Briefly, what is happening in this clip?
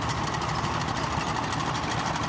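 Engines of a column of tracked armoured vehicles running steadily at idle and low speed: a loud, continuous rumble.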